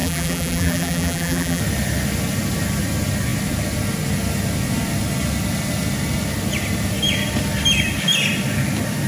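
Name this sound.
ambient noise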